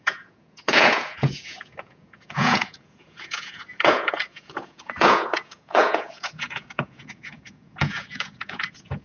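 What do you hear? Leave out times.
Plastic laptop casing being handled: irregular clicks and knocks as the palm rest is pressed and snapped into place and the laptop is turned over on the table, with a few heavier knocks among lighter clicks.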